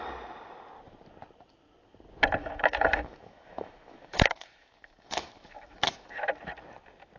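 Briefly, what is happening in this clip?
Footsteps crunching through snow and brush, with branches rustling and brushing past.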